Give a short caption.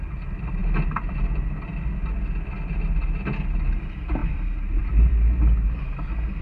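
Off-road vehicle driving over a rough dirt trail, heard from on board: a steady low rumble of engine and tyres, with scattered rattles and knocks as it jolts over rocks.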